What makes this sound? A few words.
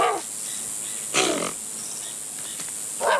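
hominin calls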